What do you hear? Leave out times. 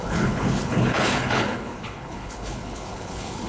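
Knocks and clunks from handling a CO2 laser cutter's metal cabinet and lid.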